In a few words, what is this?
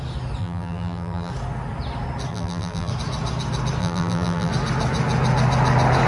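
vehicle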